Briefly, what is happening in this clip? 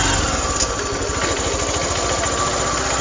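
Small motorcycle's engine running while it is ridden along a road, with wind noise.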